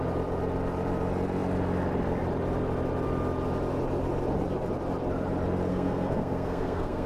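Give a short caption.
Go-kart engine running hard, heard close up from the driver's seat. Its pitch rises and falls slowly as the throttle is worked through the corners.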